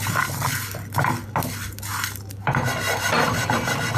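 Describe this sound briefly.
Wooden spatula stirring and scraping a pan full of whole spices being dry-roasted (coriander seeds, cumin, peppercorns, cloves, cardamom), the seeds rattling and swishing against the pan in irregular strokes.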